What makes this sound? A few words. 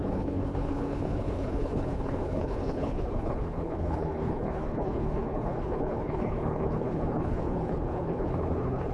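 go-kart engine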